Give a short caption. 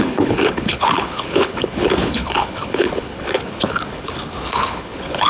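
Clear ice frozen on a wooden popsicle stick being bitten and chewed.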